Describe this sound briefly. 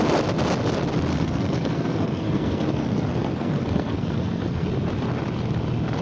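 Wind rushing over the microphone of a moving KPR 200 motorcycle, with the bike's engine running underneath, steady throughout.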